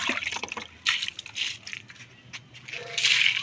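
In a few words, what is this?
pouring water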